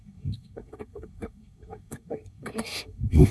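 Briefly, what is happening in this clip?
Small screwdriver scraping and clicking against the bearing screw in the metal tonearm pivot of a Yamaha GT-750 turntable as the screw is worked loose, in a string of irregular small ticks and scratches.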